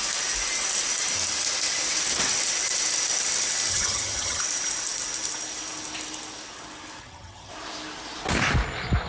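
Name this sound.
film soundtrack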